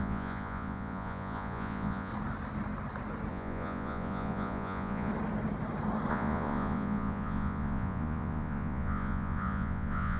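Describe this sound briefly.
A large flock of crows cawing, many calls overlapping, as they gather at their evening roost in bare trees. A steady low hum runs beneath.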